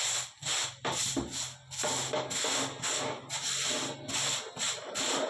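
Hands rubbing and rolling dough on a floured worktable in quick, irregular strokes. A low steady hum runs under them until nearly four and a half seconds in.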